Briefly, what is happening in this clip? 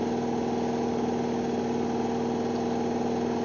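Hoover Optima OPH714D washing machine on its final spin, the drum turning at a steady high speed: an even motor whine with a two-note hum that does not change.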